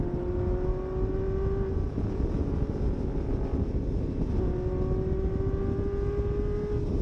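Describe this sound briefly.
Heavy wind rush on a hood-mounted camera at freeway speed. Under it.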